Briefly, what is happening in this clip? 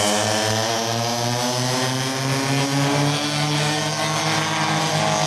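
Several vintage rear-engine racing karts with 6.1 cubic inch two-stroke engines running hard, several engines at once, their pitches sweeping up and down over and over as they rev, back off and pass by.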